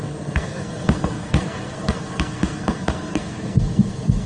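A string of sharp, irregular clicks. About three and a half seconds in, a steady low thumping beat of roughly four thumps a second takes over.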